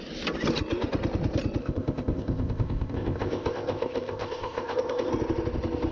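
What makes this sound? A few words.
mini bike engine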